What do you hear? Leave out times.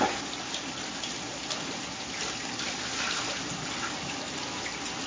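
Pot of oysters, scallops and clams boiling hard over an open flame: a steady bubbling hiss of boiling water and steam.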